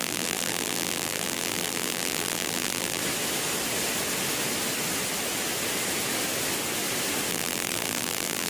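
Weaving looms running in a gauze weaving mill: a loud, steady machine din without breaks or distinct beats.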